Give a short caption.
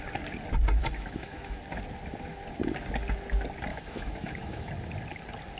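Muffled underwater sound picked up through a GoPro housing on a chum pot: irregular knocks and low thumps over a faint steady background noise.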